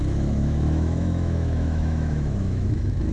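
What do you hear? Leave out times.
Quad bike (ATV) engine heard from on board, revving up and falling back again and again as it rides over sandy dips and mounds.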